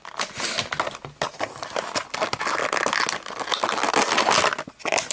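Stiff clear plastic toy packaging crinkling and crackling as it is handled, with many irregular sharp clicks.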